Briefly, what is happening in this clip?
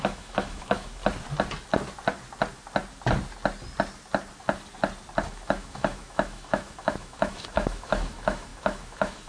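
Homemade tin-can Stirling engine running steadily.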